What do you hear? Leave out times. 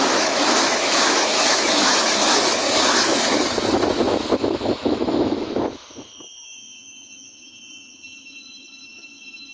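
An electric train passes through at speed.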